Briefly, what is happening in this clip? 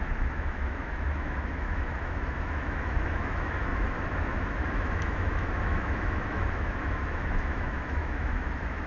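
Wind buffeting an outdoor microphone above the open ocean: a steady low rumble with a hiss of sea noise beneath.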